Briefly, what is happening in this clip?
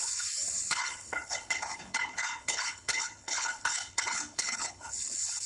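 Hot oil with fried garlic poured onto boiled red lentils, sizzling.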